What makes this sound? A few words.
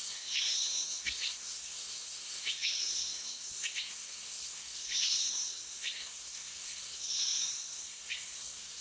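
insects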